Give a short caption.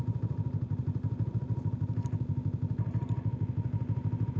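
Snowmobile engine running steadily at a constant speed, with a fast even firing pulse and a low hum.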